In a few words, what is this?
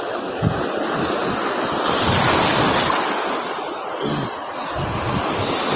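ocean waves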